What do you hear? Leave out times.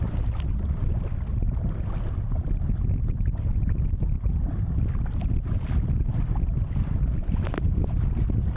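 Wind buffeting the kayak-mounted camera's microphone with a steady low rumble, and choppy sea water slapping and splashing against the kayak's bow in scattered sharp ticks.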